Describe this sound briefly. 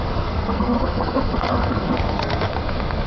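Chickens clucking softly, in short scattered calls.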